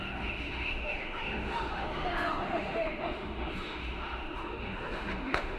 Baixi, 白沙屯, 通霄鎮 - In the railway level road
Matsu Pilgrimage Procession, Crowded crowd, Fireworks and firecrackers sound